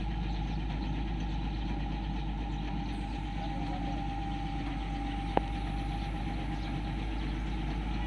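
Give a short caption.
Truck-mounted crane's diesel engine running steadily with a constant whine over its hum while it holds a suspended load.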